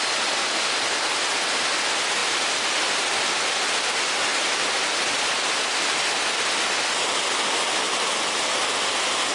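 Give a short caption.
Waterfall in spate after heavy rain, muddy floodwater pouring over rocks: a loud, steady rush of turbulent water that steps a little in level and tone a few times.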